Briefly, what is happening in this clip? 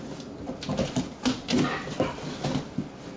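Scissors slicing through packing tape along the seam of a cardboard box, with the cardboard rustling: uneven scratchy strokes.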